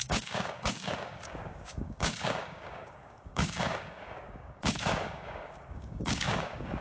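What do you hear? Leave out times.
Rifle fire on an open range.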